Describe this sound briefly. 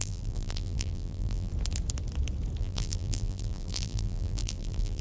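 Irregular sharp clicks and crackles over a steady low rumble.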